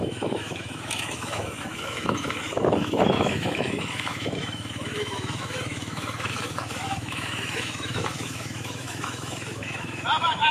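Several motorcycles running steadily at low speed. Voices are heard over the engines in the first few seconds.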